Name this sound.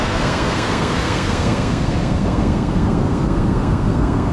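ocean waves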